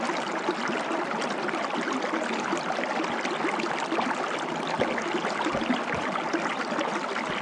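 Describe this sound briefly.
A shallow mountain creek running over rocks and stones: a steady rush of water.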